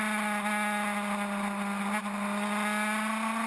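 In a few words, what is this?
motorcycle engine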